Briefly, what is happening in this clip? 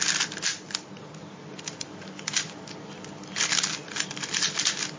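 Plastic layers of a 3x3 speed cube clicking and clacking as it is turned fast, in quick bursts of moves with short pauses between them while the cube is solved.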